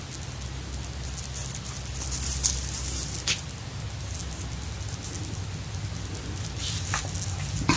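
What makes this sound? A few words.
fabric rustling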